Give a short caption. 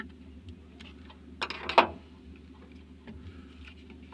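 Metal tools clicking, tapping and scraping against a snail-type car horn and its mounting bracket as the horn is fastened back in place, over a steady low hum.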